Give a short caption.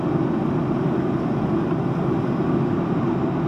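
Steady cabin noise inside a Boeing 737-700 in flight: the CFM56-7B jet engines and the air rushing past the fuselage, a deep, even rumble heard from a window seat.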